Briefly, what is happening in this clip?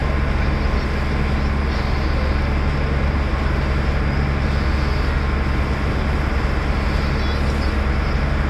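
Passenger boat's engine running with a steady low drone, with a constant rushing noise over it.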